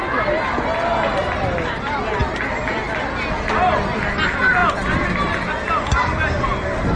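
Several spectators chattering indistinctly, their voices overlapping, with a couple of faint knocks.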